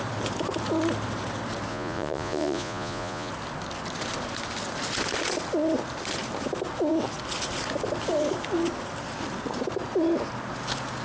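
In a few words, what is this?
pigeon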